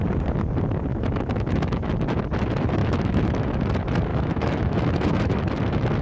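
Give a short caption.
Gale-force prairie wind, sustained above 100 km/h, buffeting the microphone: a loud, deep, unbroken noise that flutters and surges constantly without letting up.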